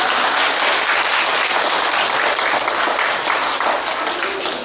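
Audience applauding: many hands clapping in a dense patter that slowly dies down toward the end.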